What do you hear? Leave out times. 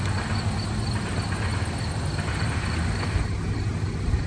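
Steady low rumble of a vehicle running.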